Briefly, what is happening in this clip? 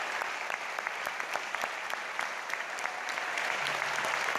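Concert audience applauding steadily, many hands clapping.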